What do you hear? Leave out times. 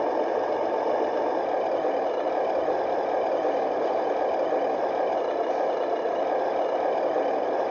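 Steady diesel truck engine sound running at an even, unchanging level with a rattle, the simulated engine noise of an RC model truck.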